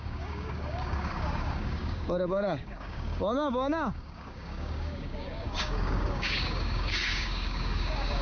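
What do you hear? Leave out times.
Tourist coach's diesel engine running with a low rumble as the coach moves slowly over a rough dirt track.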